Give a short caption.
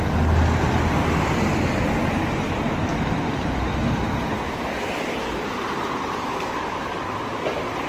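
City street traffic.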